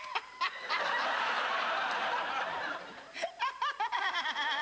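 Audience laughter swells about a second in and lasts for about two seconds. Then a man laughs in wavering giggles.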